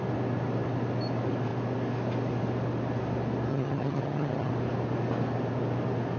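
Steady low hum with a faint, even hiss, unchanging throughout.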